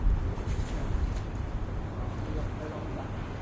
Recorded on the hotel roof in Shenzhen, China. October 2016.
ZOOM H2n MS mode. Sorry for some wind.